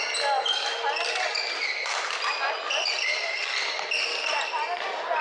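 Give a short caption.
Badminton rally sounds on a wooden indoor court: sharp racket hits on the shuttlecock and players' shoes squeaking and stepping, repeated irregularly throughout, in a reverberant hall. Background chatter from the hall runs underneath.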